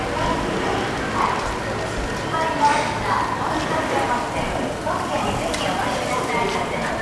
Japonia, Kyōto-fu, Kyōto-shi, Nakagyō-ku, Nishinokyō Ikenouchichō, アクセサリーいしかわ - shopping street
riding a bike along a roof covered market street. (roland r-07)